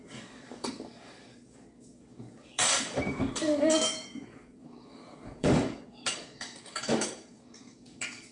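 Cutlery and dishes knocking and clinking on a stone countertop: scattered light clicks, with one sharper knock about five and a half seconds in.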